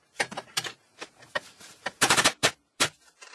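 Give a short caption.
Socket ratchet and extension working metal fasteners: sharp irregular clicks and knocks in short clusters, separated by pauses.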